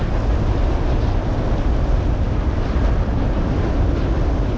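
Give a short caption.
Airflow of paraglider flight buffeting an action-camera microphone: a steady wind rush, heaviest in the low end.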